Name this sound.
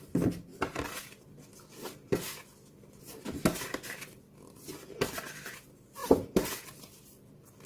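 flashcards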